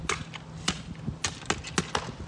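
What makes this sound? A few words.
hammering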